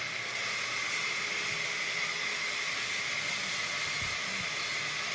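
Steady rushing air noise with a faint high whine held throughout, like a spray booth's ventilation fan running.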